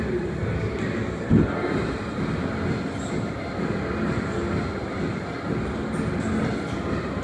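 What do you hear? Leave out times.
Feet landing on wooden plyo boxes during box jumps.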